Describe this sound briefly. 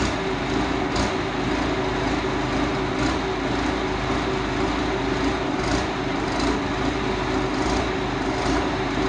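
Tracked combine harvester's engine running steadily while the machine stands still: a loud, even drone with a few faint clicks over it.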